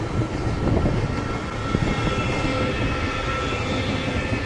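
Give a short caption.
ICE high-speed electric train passing at moderate speed.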